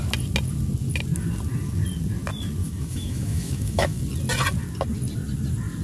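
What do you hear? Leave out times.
Metal spatula stirring shrimp, egg and mushrooms in a steel pan over a wood fire, with scattered sharp clicks of the spatula striking the pan over a steady low rumble.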